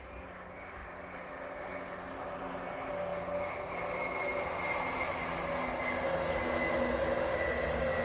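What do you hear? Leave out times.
A CrossCountry diesel multiple unit's underfloor engines running under power as it passes.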